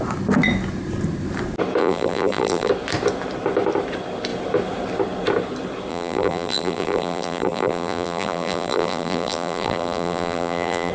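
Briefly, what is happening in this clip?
Wooden chopsticks knocking and clinking against a glass mixing bowl as egg-soaked baguette slices are turned and pressed, in irregular light taps with a few short glassy rings.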